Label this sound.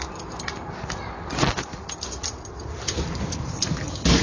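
handling noise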